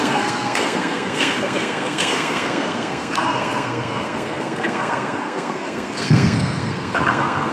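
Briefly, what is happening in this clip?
Futsal ball being kicked and bouncing on a hard indoor court, several sharp impacts, among players' shouts and calls, with the echo of a large sports hall.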